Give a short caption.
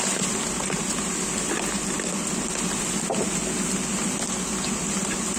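Light rain: scattered drops tapping irregularly close by over a steady hiss.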